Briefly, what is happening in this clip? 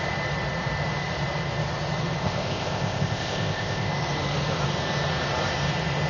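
Jet engines of a four-engine Boeing 747-8 in a steady, low rumble as the airliner climbs away after takeoff.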